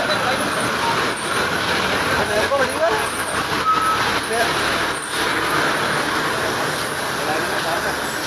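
People talking at a roadside over steady street traffic noise.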